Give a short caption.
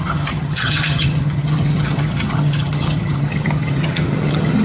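Several cats crunching dry kibble from small plastic bowls.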